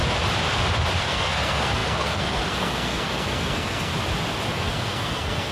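Steady rush of a waterfall's falling water: an even, unbroken noise with a low rumble beneath.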